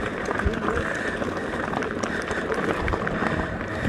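Mountain bike riding over a dirt trail: tyres rolling on dirt with a steady rush and many quick clicks and rattles from the bike.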